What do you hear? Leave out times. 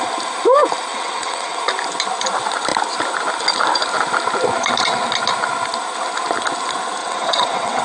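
Underwater ambience on a reef heard through a dive camera housing.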